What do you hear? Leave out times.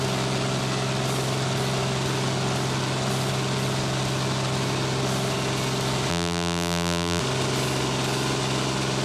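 High-wing light aircraft's propeller engine running steadily, a constant drone over a rushing hiss of airflow.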